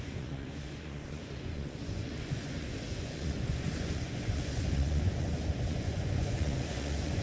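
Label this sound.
airplane engine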